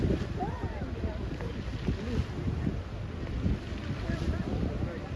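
Wind rumbling on the microphone over the rushing of illuminated fountain jets, with the chatter of people nearby.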